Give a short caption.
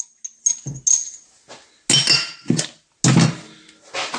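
Irregular metallic clanks, knocks and rattles of hand tools and engine parts being handled while a 50 cc scooter engine is taken apart, with a few clinks that ring briefly.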